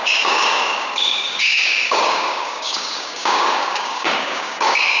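Tennis rally: rackets strike the ball and the ball bounces on the court, about seven sharp impacts at an uneven pace. Each impact rings with a high ping and echoes in the large indoor hall.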